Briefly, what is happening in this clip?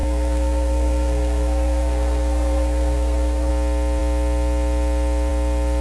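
Steady low electrical mains hum, with fainter steady higher tones above it and nothing else.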